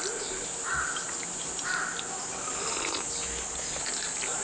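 A bird calling about once a second, four short calls, over a steady high hiss.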